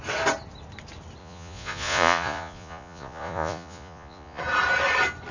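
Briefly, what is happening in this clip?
Hand file rasping along the freshly sawn edge of an aluminium plate to deburr it.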